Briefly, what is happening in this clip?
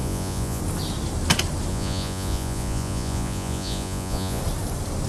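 Typing on a computer keyboard: a run of quick, irregular keystrokes.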